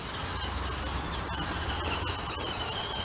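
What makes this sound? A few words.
insects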